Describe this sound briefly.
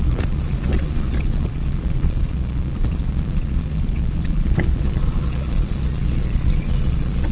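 Small fishing boat's motor running steadily at low speed, a low even hum, with a few light knocks and clicks.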